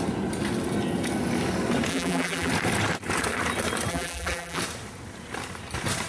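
Mountain bike rolling down a rocky trail, its tyres crunching over rock and the bike rattling, with a run of sharp knocks loudest about two and a half seconds in, then quieter.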